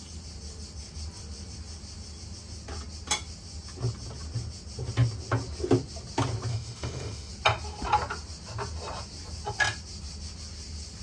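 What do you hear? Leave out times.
Dishes and cutlery clinking, knocking and scraping on and off as someone starts washing up by hand. A steady high hiss runs underneath throughout.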